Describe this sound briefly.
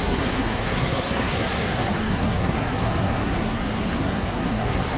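John Deere S780 combine harvester running steadily: a continuous engine and machinery drone with a low hum and a constant hiss over it.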